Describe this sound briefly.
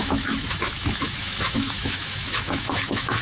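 Sliced garlic, ginger, shallots and lemongrass sizzling in oil in a wok, with frequent short scrapes and taps of a wooden spatula stirring them as the aromatics fry toward fragrance.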